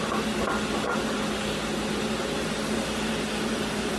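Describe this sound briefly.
Steady household hum and hiss of a running fan-like machine.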